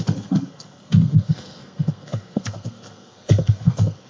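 Typing on a computer keyboard: quick clicking keystrokes in four short bursts.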